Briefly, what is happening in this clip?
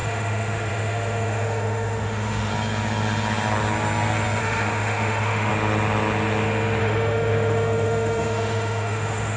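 JR Forza 450 electric RC helicopter hovering: a steady drone of rotor blades and motor whine that swells a little and eases back as it turns.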